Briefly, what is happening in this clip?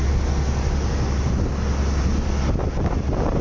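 Moving truck's cab noise at road speed: a steady low engine and road drone.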